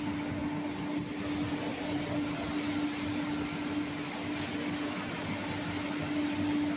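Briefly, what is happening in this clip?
Turnover basket washing machine running: a steady hiss of water jets spraying inside the wash tunnel over a constant machine hum.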